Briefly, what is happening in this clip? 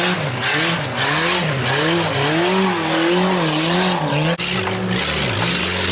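Small hatchback wreck-race car engines revving hard on a dirt track, their pitch climbing and dropping over and over with throttle and gear changes. The sound changes abruptly at three cuts.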